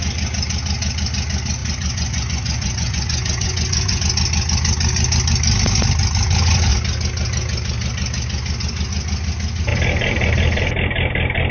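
A 1972 Chevrolet pickup truck's engine idling steadily. The engine note swells a little about five and a half seconds in, and the sound changes to a duller recording of the running engine near the end.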